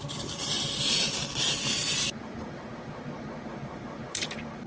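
Protective plastic film being peeled off a 3D printer's front glass door: a crackling, rustling peel that cuts off suddenly about two seconds in. A single sharp click follows near the end.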